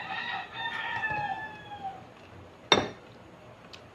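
A rooster crowing once, a held call of about two seconds that falls away at the end. About two and a half seconds in comes a single sharp knock, the loudest sound.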